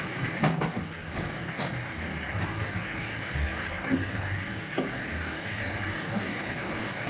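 Sawmill machinery running steadily with a low pulsing hum, while a heavy log is shoved onto the saw carriage, giving a few short knocks, the loudest about half a second in.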